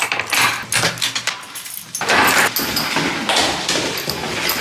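Keys clicking and rattling in a front-door lock as the door is unlocked. From about two seconds in comes a louder run of footsteps going down a stairwell.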